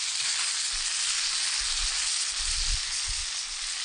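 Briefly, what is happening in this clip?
Butter sizzling in a cast-iron skillet as a brook trout fillet and grated-potato hash browns fry over a campfire.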